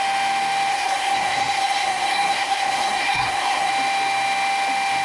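Greenote GSC50 cordless cyclonic stick vacuum running steadily on the lower of its two power settings: a steady high whine over a hiss.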